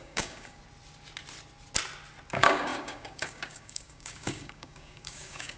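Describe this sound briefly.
A handful of separate short taps and clicks on a tabletop as a wallet, phone and watch are set down and playing cards are dealt, with quiet room tone between.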